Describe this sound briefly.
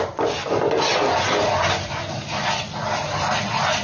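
Wooden spatula scraping and stirring gram flour roasting in ghee in a nonstick frying pan, in repeated rasping strokes.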